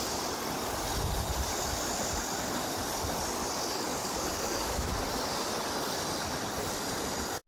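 Steady rushing noise of a mountain stream, with wind buffeting the microphone in low, uneven rumbles. The sound drops out for a moment near the end.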